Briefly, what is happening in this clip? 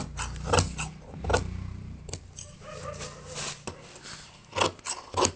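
Scissors snipping through cloth: a long run of sharp, irregular snips and blade clicks.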